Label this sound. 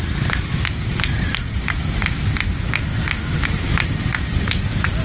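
clapping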